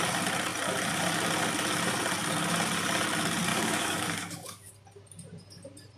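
Electric sewing machine running at speed for about five seconds while stitching embroidery on hooped fabric, then slowing to a stop.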